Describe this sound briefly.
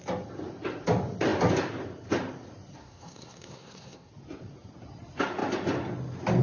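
Sharp metallic clanks and knocks of steel on steel, in two bunches with a quieter stretch between, as a bent steel bar hooked under an I-beam forces a steel plate down onto the beams for tack welding.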